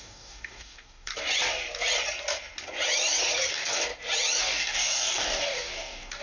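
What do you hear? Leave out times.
Small electric drive motor and plastic gearbox of a 1:18 toy remote-control car whirring in short bursts, its pitch rising and falling as it speeds up, slows and reverses, with clicks and knocks between the runs.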